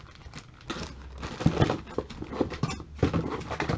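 Packaging being handled: a box and its contents rustling and crinkling with many small taps and clicks, getting louder from about a second in.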